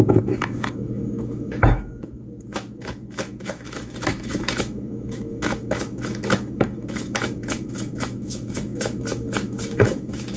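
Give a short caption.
A deck of tarot cards being shuffled by hand.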